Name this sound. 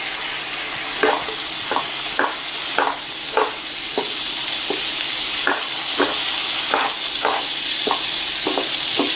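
cooking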